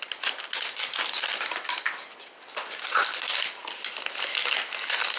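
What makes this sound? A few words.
plastic packaging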